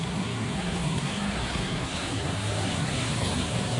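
Street traffic on a wet road: a steady hiss of tyres and traffic with a low engine hum underneath.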